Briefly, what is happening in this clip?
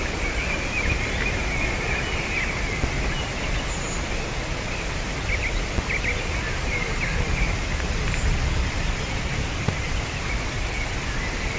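Steady outdoor wind and microphone hiss, with faint bird calls coming and going.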